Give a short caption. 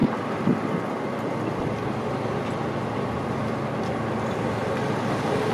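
Road traffic: cars driving over the level crossing.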